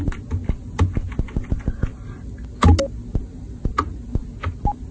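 Plastic pads and step buttons of an Arturia BeatStep Pro clicking as a drum pattern is keyed in, about three presses a second, some with a dull thud. Near the end, faint short pitched blips start as the pattern begins to play through the YM3812 FM sound chips.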